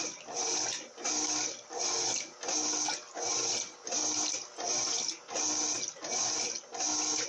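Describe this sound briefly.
Electrolux Turbo Limpeza 8 kg top-loading washing machine agitating a load of blankets, with the turbo setting off.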